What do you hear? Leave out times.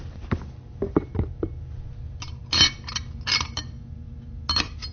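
Steel clutch plates of a Dana 44 Powr-Lok limited-slip differential clinking against each other and the differential case half as they are laid into the clutch pack by hand. The clinks are irregular and come in small clusters, some with a light metallic ring, with quiet gaps between.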